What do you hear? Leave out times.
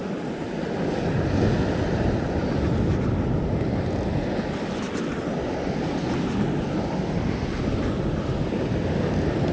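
Wind buffeting the microphone over surf washing against a rock ledge: a steady rushing noise that swells and eases a little.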